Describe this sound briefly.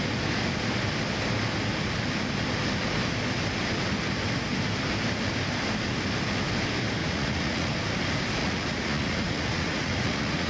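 Steady in-flight cabin noise of a Boeing 787-8 airliner heard from a window seat over the wing: an even rush of Rolls-Royce Trent 1000 turbofan engines and airflow past the fuselage.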